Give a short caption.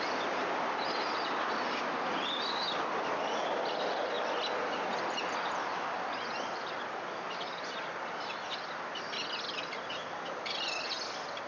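Birds chirping: many short, high-pitched calls scattered over a steady rushing background noise.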